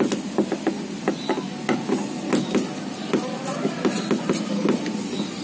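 Screwdriver working a screw out of a washing machine's cover panel: a run of irregular clicks and taps as the tip turns in the screw head and knocks against the panel.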